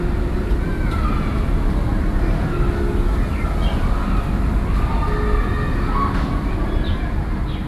Xindian, New Taipei City - School broadcasting
In the Park, Distant sound of school, Zoom H4n+ Soundman OKM II